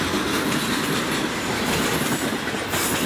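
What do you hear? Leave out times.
Freight train of boxcars rolling past at speed, steel wheels clattering on the rails.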